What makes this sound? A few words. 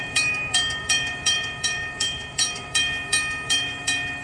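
crossing bell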